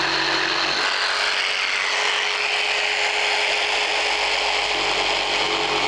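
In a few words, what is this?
jigsaw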